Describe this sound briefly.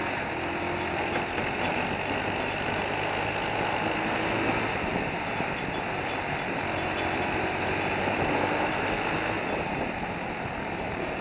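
Onboard sound of a racing kart's four-stroke Briggs & Stratton World Formula engine at race speed, with wind rush on the microphone.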